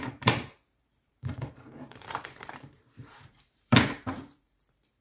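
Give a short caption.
A deck of tarot cards shuffled by hand in repeated rustling bursts.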